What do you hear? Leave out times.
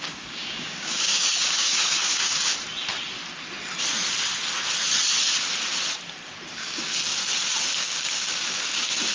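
Water spraying from a garden-hose nozzle onto a truck's front tire to wash off dirt, a steady hiss.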